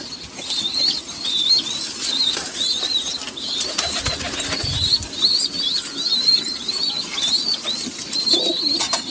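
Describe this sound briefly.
A flock of domestic pigeons flapping their wings and scuffling while they feed.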